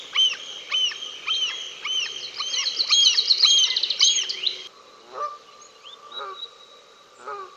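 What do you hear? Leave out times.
A run of wild bird calls.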